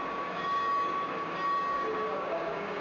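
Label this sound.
fire alarm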